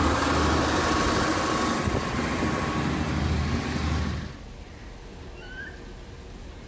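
Diesel commuter railcar idling, a steady low hum with a high whine over it. About four seconds in it cuts off to a quieter outdoor background with a couple of faint bird chirps.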